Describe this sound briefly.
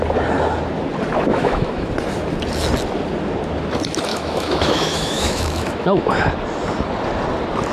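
River current rushing and sloshing around a wading angler, with scattered rustles and clicks from a gloved hand handling fly line and reel.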